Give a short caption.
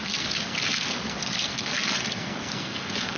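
Heavy rain with rainwater running and splashing, full of sharp drop spatters.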